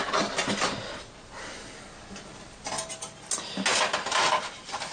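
PlayStation 4's thin sheet-metal shield plate being handled and laid over the console's circuit board: scattered light clicks and rattles, then a louder metallic clatter and scrape about four seconds in.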